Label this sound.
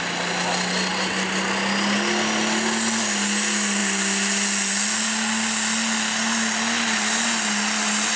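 tractor engine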